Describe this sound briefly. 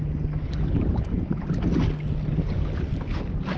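Wind buffeting the microphone and choppy sea water slapping around a kayak on open water.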